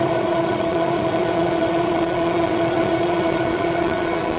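Manual lathe running with a faceplate-mounted part spinning while a twist drill in the tailstock chuck drills a pilot hole under coolant. It makes a steady machine hum with brief high scratching noises from the drill cutting now and then.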